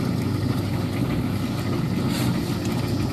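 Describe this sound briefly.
Steady low rumble of a running vehicle engine, unchanging throughout.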